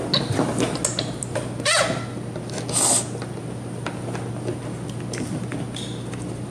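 Small plastic toy pieces being handled, giving scattered light clicks and taps against a plastic bowl, with two short louder noises about one and a half and two and a half seconds in.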